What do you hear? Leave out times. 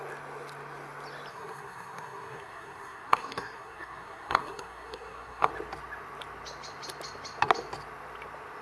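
Wooden spoon stirring thick tomato sauce in a metal pot: a steady wet swishing broken by sharp knocks of the spoon against the pot, over a low steady hum.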